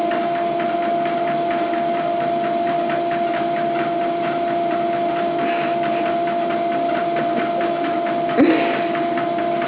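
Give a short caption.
Electric treadmill running: a steady motor whine over the belt's hum, with a few sharp knocks on the deck.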